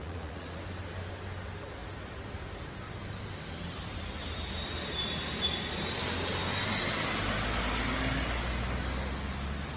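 City street traffic at a busy intersection: cars and a bus driving through, a steady low engine rumble with tyre noise. It grows louder in the second half.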